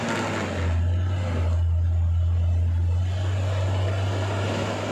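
A loaded tanker truck's diesel engine labouring under heavy load while its rear wheels spin in deep mud. It is a steady low drone that swells louder for a couple of seconds about a second in, then settles back.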